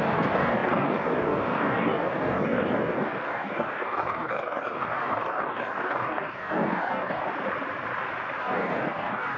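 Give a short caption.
Sikorsky CH-54A Skycrane heavy-lift helicopter flying overhead: the steady noise of its rotors and twin turbine engines.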